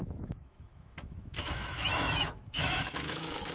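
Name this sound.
impact wrench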